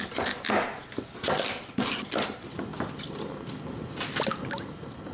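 Knife cutting Korean radish on a wooden cutting board, a few irregular strokes in the first couple of seconds. Then radish pieces are dropped into a pot of water, with small splashes about four and a half seconds in.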